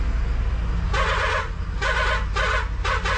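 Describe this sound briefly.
Bharat Benz truck's engine running steadily, heard from inside the cab.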